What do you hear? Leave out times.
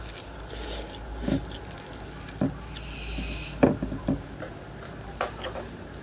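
Eating chira pulao with the fingers: a hand squishing and mixing the rice against a clay plate, with wet chewing sounds. A scatter of short sharp clicks runs through it.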